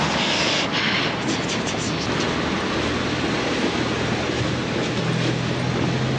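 A vehicle travelling on a wet road: a steady hiss of tyres and wind, with a low engine hum that comes up about three seconds in.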